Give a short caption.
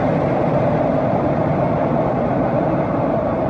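Madrid Metro 2000-series train pulling out of the underground station and running away into the tunnel.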